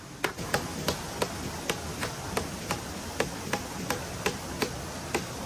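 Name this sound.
chopping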